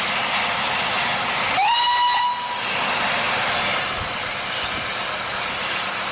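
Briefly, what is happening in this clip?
SR N15 'King Arthur' class 4-6-0 steam locomotive No. 30777 Sir Lamiel arriving slowly, with a loud, steady hiss of steam from the open cylinder drain cocks.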